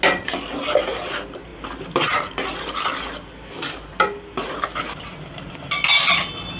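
Steel ladle stirring thick ground masala paste in a stainless steel pot, with irregular scrapes and knocks against the pot. A louder clank about six seconds in rings briefly.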